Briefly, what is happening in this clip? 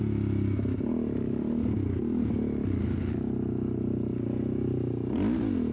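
Off-road vehicle's engine running while riding a dirt trail, its pitch rising and falling with the throttle, with a few sharp knocks and rattles from the machine over bumps.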